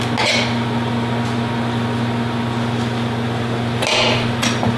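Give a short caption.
Boning knife scraping meat off a chicken wing bone, with clusters of short sharp clicks where the blade knocks against the bone and the cutting board. A steady low hum runs underneath.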